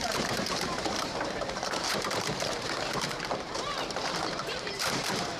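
Hard plastic speed-stacking cups clattering quickly as they are stacked up and brought down on a mat, with two louder clacks near the end.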